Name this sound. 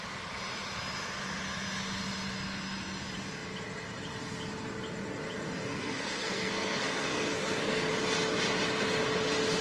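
jet engine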